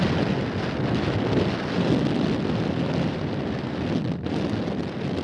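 Wind buffeting the microphone of a camera held on a moving vehicle: a steady, loud rumbling rush, with a brief dip about four seconds in.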